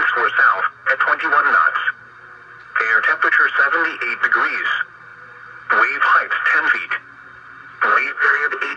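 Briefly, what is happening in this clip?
NOAA Weather Radio broadcast voice speaking through a small radio speaker, narrow and tinny, with a faint steady hum between the words.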